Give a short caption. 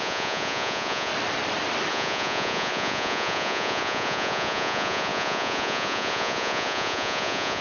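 Steady rushing of wind and breaking surf with no distinct events.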